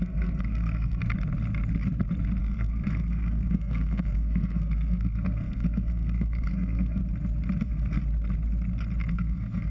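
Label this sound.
aircraft engine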